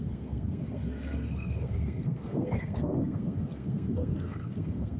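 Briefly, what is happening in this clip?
Wind buffeting the microphone over the engine and road noise of a motorcycle moving at speed, a steady rumble.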